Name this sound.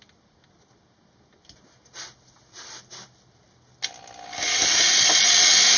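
electric drill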